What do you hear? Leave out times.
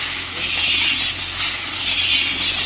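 Onion and spice masala sizzling in hot oil in a large karahi over a wood fire, stirred with a slotted metal ladle.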